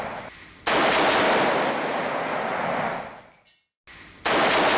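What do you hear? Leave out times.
AK-47 rifle fire at bullet-resistant glass.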